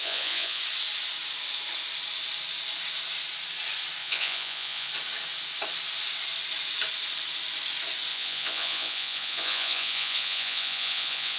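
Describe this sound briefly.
Chopped tomatoes and onions sizzling steadily as they fry in oil in a pan, with a spoon stirring and scraping through them in faint, scattered ticks. The tomatoes are being fried on medium heat.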